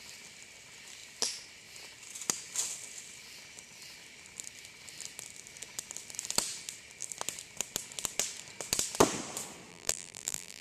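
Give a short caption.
Burning bamboo in a campfire crackling with frequent sharp pops and bangs as sealed bamboo segments burst in the heat.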